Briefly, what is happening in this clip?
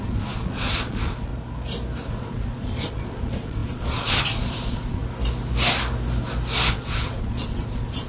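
Grooming scissors snipping through a puppy's long coat, blending a three-quarter inch cut on the legs: faint, quick, irregular snips with short pauses between runs.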